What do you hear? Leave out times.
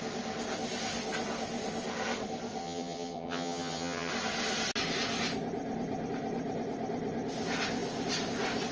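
Hissing blasts, switched on and off several times, aimed at a brush cutter's engine, over a steady motor drone.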